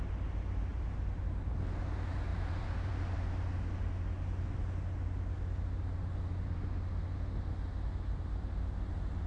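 Steady low drone of a ferry's engines, with a hiss of wind and rushing water over it.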